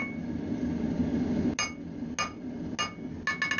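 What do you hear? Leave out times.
Blacksmith's hammer striking a red-hot railroad spike on the anvil.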